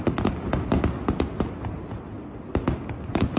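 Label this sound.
fireworks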